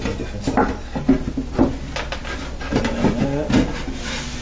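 Wooden drawer parts being handled and pressed together: a few sharp knocks of wood on wood between quieter rubbing, then a brushing sound near the end.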